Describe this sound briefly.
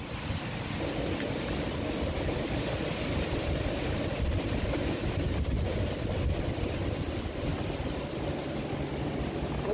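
Heavy rain and strong wind of a severe thunderstorm, with gusts buffeting the microphone.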